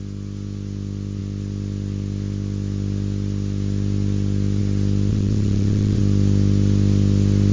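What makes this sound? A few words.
electrical hum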